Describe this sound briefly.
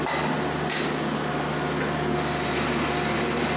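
Crate stacking and destacking line running: a steady machine hum with irregular clacks and knocks as crates are shifted off the growing table.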